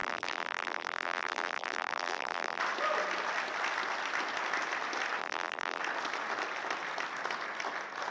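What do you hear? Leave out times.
Audience applauding, many hands clapping steadily.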